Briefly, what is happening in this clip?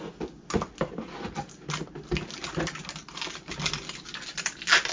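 Crinkling and rustling of packaging with many small clicks and taps: a cardboard display case being handled and plastic blind-box capsules and their figure bags being opened.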